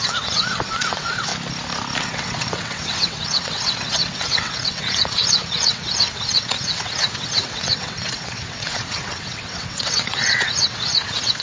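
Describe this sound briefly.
Sheep grazing, heard as faint scattered clicks and tearing of grass being cropped. Over it come several runs of high, rapid chirping that start and stop.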